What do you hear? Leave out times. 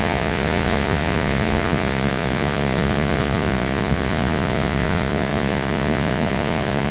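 Steady rushing of a fast-flowing river over rocks.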